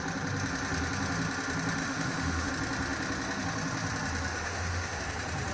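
Steady workshop machine noise from a running motor, with a low rapid pulsing under a constant hiss.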